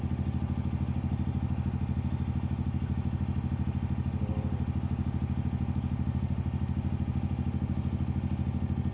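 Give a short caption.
A boat engine running steadily at an even, unchanging speed, a low hum of constant pitch.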